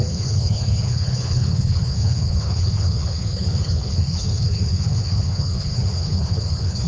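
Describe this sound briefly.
Steady, unbroken high-pitched drone of forest insects, with a low rumble underneath.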